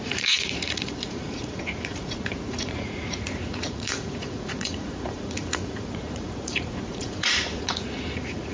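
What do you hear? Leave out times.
Close-up eating sounds: chewing, with irregular sharp cracks and clicks as crab legs and shells are broken open and picked at.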